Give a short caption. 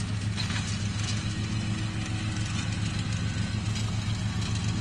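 Zero-turn mower engine running at a steady speed.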